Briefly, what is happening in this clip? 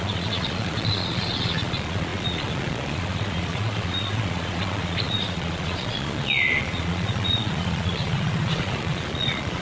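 Outdoor ambience of small birds chirping in short repeated notes over a low steady hum.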